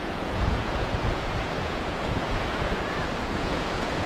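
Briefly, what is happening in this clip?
Sea waves washing onto the shore: a steady rushing noise, with wind buffeting the microphone in low gusts.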